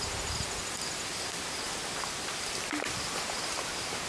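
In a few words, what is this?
cricket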